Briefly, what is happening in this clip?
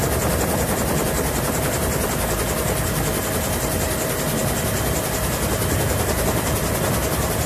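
Bell UH-1 Huey helicopter's turbine engine and main rotor running at full power during takeoff, heard from inside the cabin as a steady loud din.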